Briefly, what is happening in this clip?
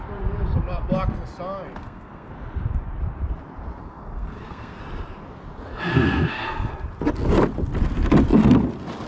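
Crunching and scuffing of people walking over frozen, crusty snow with ice-fishing gear.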